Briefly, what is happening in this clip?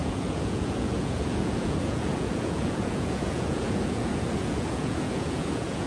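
Ocean surf breaking and washing up a sandy beach.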